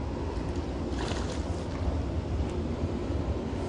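Steady rush of water flowing through a concrete spillway, with wind rumbling on the microphone; the rush swells briefly about a second in.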